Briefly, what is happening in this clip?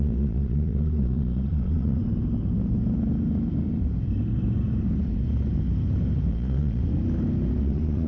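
Can-Am Renegade ATV's V-twin engine running loud and hard under load, working up a muddy hill climb.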